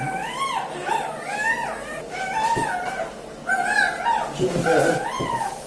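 Newborn puppy crying: a run of short, high-pitched squeals that each rise and fall, about two a second.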